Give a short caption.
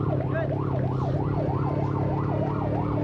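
Vehicle siren in a fast yelp.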